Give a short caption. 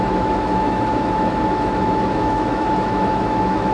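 Steady whir of a small fan with a constant high whine over it, unchanging throughout.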